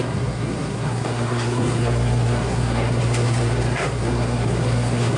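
A fishing boat's diesel engine running with a steady low hum that grows a little louder about one and a half seconds in, with a few scattered clicks and knocks over it.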